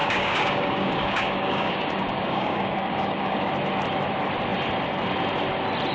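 Induction pipe-annealing line running: a loud, steady machine drone with hum tones, as a pipe passes glowing through the induction coil. There is a brief hiss at the start and a short click about one and a half seconds in.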